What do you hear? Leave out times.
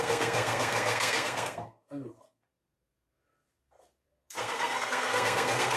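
Electric benchtop scroll saw running and cutting wood, a steady, even buzz of the reciprocating blade.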